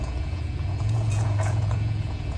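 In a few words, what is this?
beans in bowl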